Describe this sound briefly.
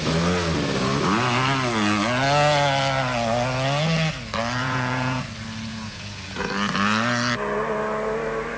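Off-road racing car engines revving up and down through the gears as the cars drive through a water splash, with a hiss of spraying water. The engine note shifts abruptly several times as different cars take over.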